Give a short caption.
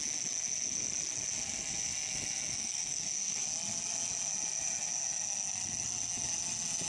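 Penn International 50 big-game reel's drag paying out line to a running blue marlin, a steady high whine. Under it runs the boat's steady engine noise.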